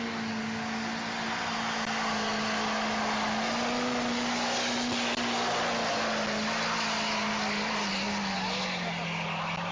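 Duramax V8 turbodiesel pickup held at high revs during a burnout, its rear tyres spinning and squealing on the asphalt under a steady engine note. The engine pitch drops a little near the end as the truck pulls away.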